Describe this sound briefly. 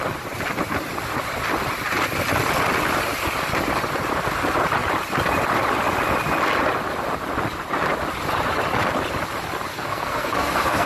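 Wind noise on the microphone mixed with road and traffic noise from a vehicle driving along a highway: a steady rushing hiss that swells and fades.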